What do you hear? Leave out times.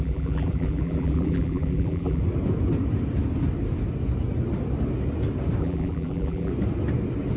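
Empty railway tank wagons of a freight train rolling past: a steady low rumble of steel wheels on the rail, broken by scattered sharp clicks and clacks from the wheels.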